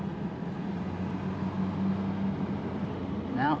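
Steady road and engine noise inside a moving car's cabin, with a constant low hum.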